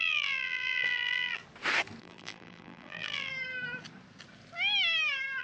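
Silver tabby cat meowing loudly three times: a long call, a shorter one, then one that rises and falls. These are the insistent meows of a cat demanding something. A brief noisy sound comes between the first two calls.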